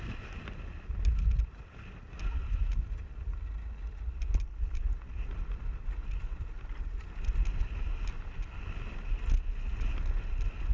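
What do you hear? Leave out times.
Land yacht running fast over sand, heard as heavy gusting wind rumble on the camera microphone. A steady faint high whistle and scattered small clicks and rattles run under it.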